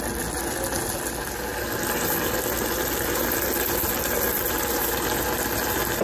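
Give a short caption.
Instant noodles simmering in a stainless steel saucepan while wooden chopsticks stir them, with scattered clicks and knocks of the chopsticks against the pot.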